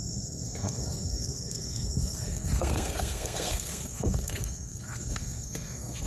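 Rustling, rubbing and scattered knocks from the camera and fishing gear being handled while a small largemouth bass is landed. A steady high trill of insects runs behind it.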